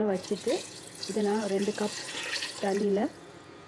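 Water running in a rushing stream for about two seconds in the middle, as for the water added to the pressure cooker, with a woman's voice speaking in short bursts over it.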